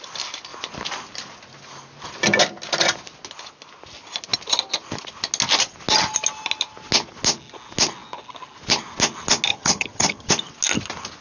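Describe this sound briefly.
Hand hammer striking a straight hot chisel into a red-hot square steel bar on an anvil, splitting the bar: sharp metallic strikes in short runs with pauses.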